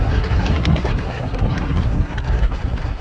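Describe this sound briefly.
Wind buffeting the microphone of a camera on a moving mountain bike.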